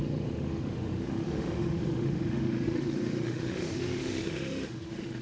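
A motor vehicle engine idling close by, a steady low hum that eases a little near the end. About two and a half to four and a half seconds in, newspaper crinkles as it is folded.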